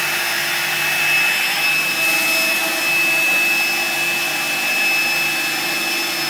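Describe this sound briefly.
CNC router running with its spindle motor whining steadily and a dust-extraction vacuum going, the cutter routing a wooden sheet.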